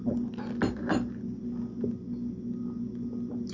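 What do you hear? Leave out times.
A few light clicks.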